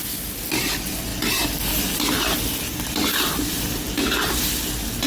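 Metal spatula scraping and tossing goat meat and bell peppers in a steel wok, about one stroke a second, over steady sizzling of the stir-fry.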